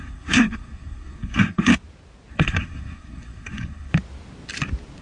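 Handling noise from camera gear with a Nikon lens: a string of irregular sharp clicks and short scraping rustles as it is moved.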